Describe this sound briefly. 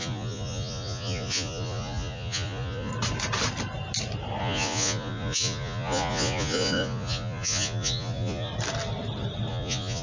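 Small plastic parts clicking and knocking as they are handled.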